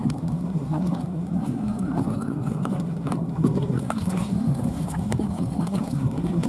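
A hooked fish splashing and thrashing at the surface of the river beside a boat, over a steady low hum from the boat.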